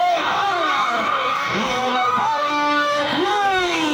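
Crowd of spectators at an outdoor basketball game cheering and shouting, many voices overlapping loudly, reacting to a good play.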